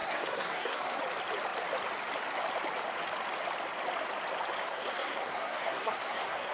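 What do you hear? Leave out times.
Shallow stream water rushing and splashing over rocks, heard close up: a steady, even babble.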